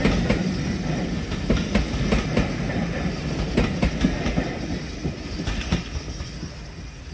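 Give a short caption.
A steam-hauled train of coaches passes close by, the wheels clattering over rail joints.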